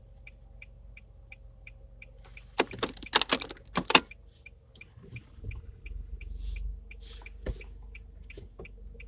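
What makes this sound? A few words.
turn signal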